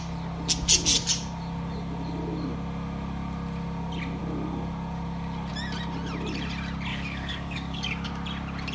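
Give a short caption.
A flock of budgerigars chirping, chattering and squawking.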